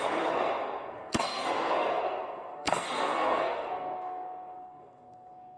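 Three 9mm pistol shots from a Glock 19, about a second and a half apart, each followed by a long ringing of struck steel targets and echo that dies away over a second or more.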